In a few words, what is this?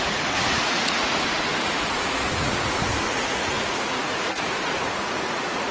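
waterfall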